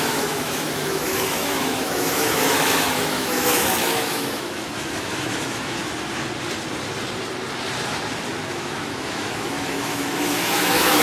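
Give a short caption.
A pack of dirt-track race cars running laps, their engines rising and falling as the field sweeps past.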